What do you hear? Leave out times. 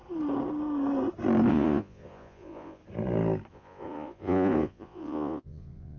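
A warthog grunting in quick short bursts.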